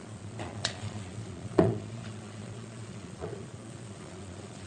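Light kitchen clatter: a few short knocks of a jar, spoon and containers being handled, the loudest about two seconds in, over a low steady hum.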